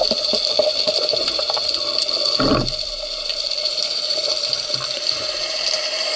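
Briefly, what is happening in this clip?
Water sound picked up by a camera underwater, with a steady hum throughout and a few sharp knocks.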